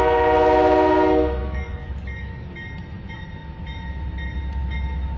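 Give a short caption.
Diesel passenger train approaching with a steady low engine rumble.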